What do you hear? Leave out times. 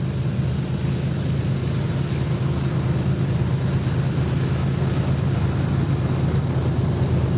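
Diesel-electric locomotives of a BNSF coal train approaching and passing close by, their engines a steady low drone that grows steadily louder.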